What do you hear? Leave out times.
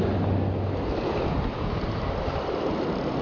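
Ocean surf surging and washing over rocks close by, with wind rumbling on the microphone.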